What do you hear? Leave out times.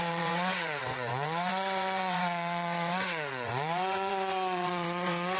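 Stihl MS 382 two-stroke chainsaw at full throttle ripping a wooden plank lengthwise.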